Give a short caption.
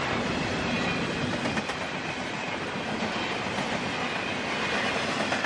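Double-stack intermodal container train rolling past, its steel wheels clicking rhythmically over rail joints.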